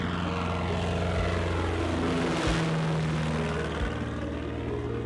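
Single-engine propeller bush plane flying low past just after takeoff: the engine and propeller note builds to its loudest about halfway through, drops in pitch as the plane passes, then fades away.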